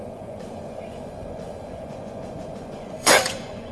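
A single shot from a .22 Beeman QB Chief pre-charged pneumatic air rifle a little over three seconds in: one sharp crack with a short ringing tail.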